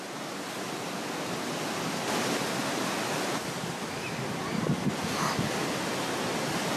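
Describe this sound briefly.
Ocean surf washing steadily on the beach, with wind noise on the microphone.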